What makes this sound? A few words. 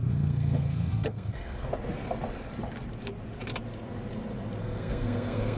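car engine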